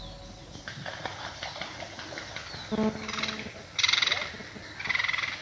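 Birds calling faintly by a lake: small chirps throughout, a low honk-like call about two and a half seconds in, and raspy calls around three and a half and four and a half seconds in.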